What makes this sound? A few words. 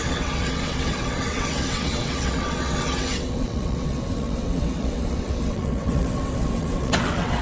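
grinding wheel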